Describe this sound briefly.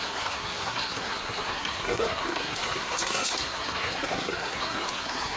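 A small stream running with a steady rush of water, broken by a few brief clicks.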